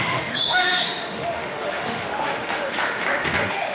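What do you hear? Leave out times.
A basketball bouncing on a hardwood gym floor during live play, mixed with indistinct shouts from players and spectators, all echoing in a large gymnasium.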